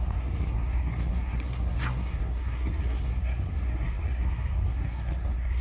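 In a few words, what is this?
rumble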